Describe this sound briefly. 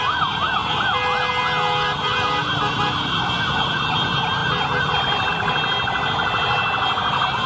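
Police vehicle sirens sounding together for a convoy flag-off.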